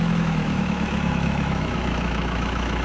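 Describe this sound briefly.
Car engine idling steadily close by, with a low hum under a loud, even noise.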